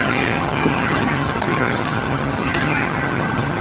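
Shouting voices of players and coaches on an outdoor football practice field, with a few sharp smacks of footballs slapping into hands, the loudest about one and a half seconds in and near three seconds.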